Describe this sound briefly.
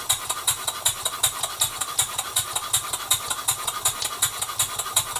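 Stuart 5A single-cylinder model steam engine running on compressed air fed from a hand-held air blow gun.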